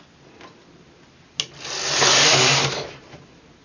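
Carriage of a domestic flatbed knitting machine pushed across the needle bed in one pass while knitting a short row of neckline shaping in partial-knitting mode. A click, then about a second of sliding noise that builds and fades.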